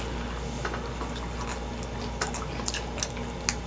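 People chewing pizza close to the microphone: scattered small wet clicks and smacks of mouth sounds over a steady low hum.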